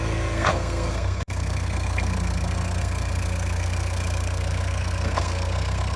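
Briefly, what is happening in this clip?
JCB 3DX backhoe loader's diesel engine running steadily at idle, a deep even hum.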